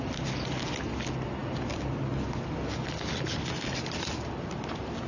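Handling noise from desoldering pumps in plastic packaging being moved and set down on a glass counter: scattered light clicks and crinkles, with two louder knocks around four seconds in, over a low steady hum.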